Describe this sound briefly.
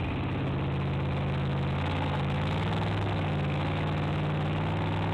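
Sandrail engine running loud and fairly steady as the rail drives over sand dunes, its pitch shifting a little with the throttle, heard from on board close to the engine.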